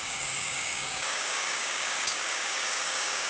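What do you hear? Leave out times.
Angle grinder with a cutting disc slicing through a small piece of steel box-section tube, a steady loud grinding hiss throughout.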